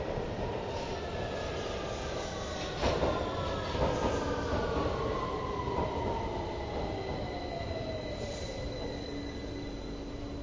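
London Underground 2009 stock train running into the platform and braking to a stop: the whine of its traction drive falls steadily in pitch as it slows, over the rumble of wheels on rail. A couple of knocks sound about two and a half and four seconds in.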